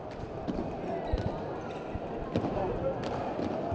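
A basketball bouncing a few times on a hardwood gym floor, with the general murmur of voices in a large gymnasium.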